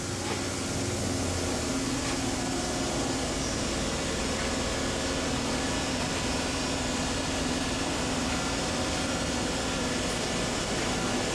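A powered-up Okuma MA-50HB CNC horizontal machining center at idle, giving a steady hum with a few held tones, before the spindle is run up.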